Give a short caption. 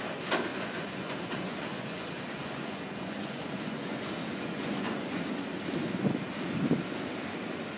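Freight cars of a Union Pacific mixed manifest train rolling past, wheels running over the rails.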